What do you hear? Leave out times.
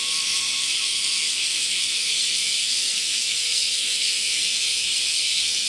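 Summer cicadas singing in a dense, unbroken chorus: a steady, high-pitched drone.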